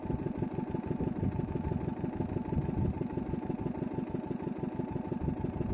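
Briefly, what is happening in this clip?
Small stationary diesel engine running steadily, driving the belt-and-pulley drive of a well-drilling rig.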